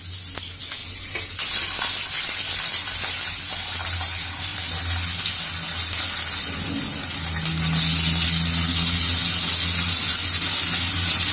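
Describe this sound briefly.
Hot oil sizzling in a frying pan with mustard seeds, as boiled dough rounds are laid in to fry.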